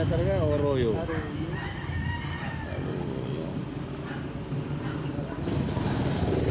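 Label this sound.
gunshot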